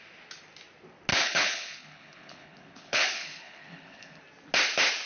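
Five loud, sharp cracks: a quick pair, a single one, then another quick pair. Each rings out and fades over about a second.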